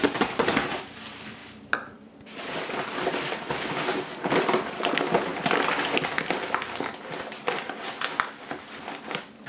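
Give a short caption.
Plastic bag of all-purpose flour crinkling and rustling as it is handled, folded and clipped shut, with many small clicks.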